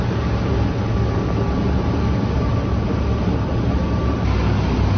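Sea Ray Sundancer 360 cruiser under way, its inboard engine and hull giving a loud, steady, deep drone. About four seconds in the sound changes abruptly to a brighter rush of churning wake water and wind.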